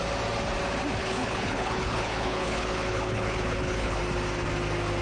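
Loaded truck's diesel engine running steadily under load as it climbs a rough mountain road, carrying a load of cement.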